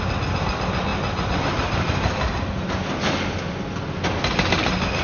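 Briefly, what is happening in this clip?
Hydraulic excavators at work: diesel engines running steadily, with frequent clanks and scrapes from the buckets digging into dirt and rubble.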